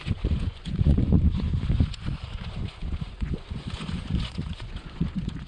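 Wind buffeting the camera microphone as an uneven low rumble, with scattered small knocks and rustles from handling and movement on the gravel.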